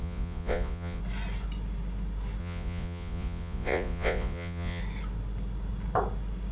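Kitchen knife cutting through a baked yeast-dough poppy-seed roll on a wooden cutting board. The blade knocks against the board in a few sharp taps, the loudest about three and a half seconds in, with soft scraping of the crust between them.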